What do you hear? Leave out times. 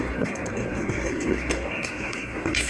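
A knife scoring soft besan burfi in a steel plate, with scattered light clicks and taps as the blade meets the metal.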